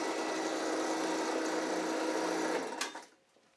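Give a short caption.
The exoskeleton's hydraulic power unit running with a steady whine.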